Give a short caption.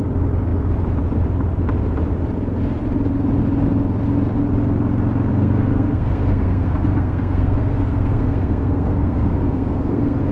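Harley-Davidson Dyna Super Glide Custom's air-cooled V-twin running steadily at highway cruising speed, heard from the rider's position on the moving bike. The engine note shifts slightly a couple of times.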